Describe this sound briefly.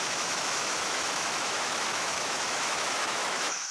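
Marquart Charger biplane's engine and propeller running with a steady hum and whine over wind hiss in the open cockpit, low over the field on a landing approach.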